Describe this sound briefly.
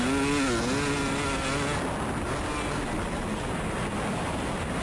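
KTM 250 two-stroke dirt bike engine heard from onboard.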